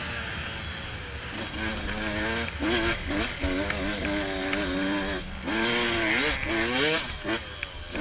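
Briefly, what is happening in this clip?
Yamaha YZ125 two-stroke dirt bike engine being ridden hard, its pitch climbing and falling again and again as the rider works the throttle and gears.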